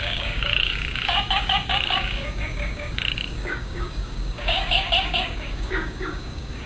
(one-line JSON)
{"title": "樹蛙亭, 埔里鎮桃米里 - Frogs chirping", "date": "2015-06-09 22:21:00", "description": "Frogs sound\nBinaural recordings\nSony PCM D100+ Soundman OKM II", "latitude": "23.94", "longitude": "120.93", "altitude": "459", "timezone": "Asia/Taipei"}